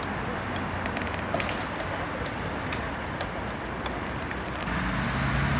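City road traffic at a level crossing, a steady hum of passing cars with a few scattered light clicks. About four and a half seconds in, a vehicle grows louder with a low engine hum.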